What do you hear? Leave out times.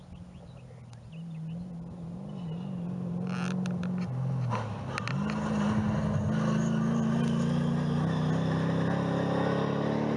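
Rally vehicles racing at full throttle along a gravel stage, engines revving and climbing in pitch as they approach and pass, in a few separate passes.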